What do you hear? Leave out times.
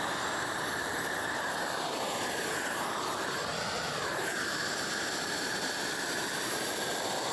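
Gas burner torch running with a steady rushing hiss while heating a bitumen waterproofing membrane onto the concrete foundation wall. A faint tone in it wavers now and then.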